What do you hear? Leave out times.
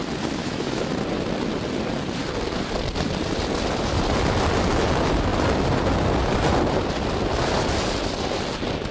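Wind buffeting the microphone.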